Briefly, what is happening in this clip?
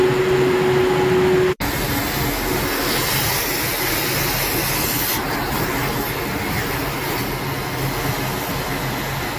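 Heavy machinery running steadily with a constant hum, the engine and hydraulics of a truck-mounted crane holding a steel stack.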